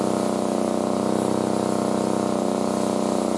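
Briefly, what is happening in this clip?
A steady engine-like machine drone with a low hum that wavers slightly in pitch.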